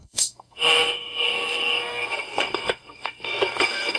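Radio-transmission static: a sharp click, then a steady hiss with a hum of several steady tones, breaking up into scattered crackles and clicks after about two seconds, as on a radio link.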